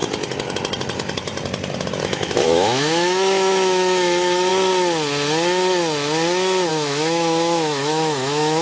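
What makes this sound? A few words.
chainsaw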